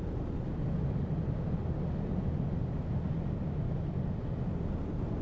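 Motorcycle cruising at steady speed: a constant low engine drone mixed with road and wind noise.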